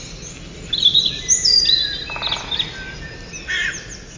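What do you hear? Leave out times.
Birds chirping and whistling, several short calls and a brief trill, over a faint background hiss.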